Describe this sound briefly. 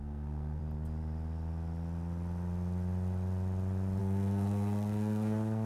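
Mitsubishi Colt CZT's 1.5-litre turbocharged four-cylinder engine and exhaust pulling under load.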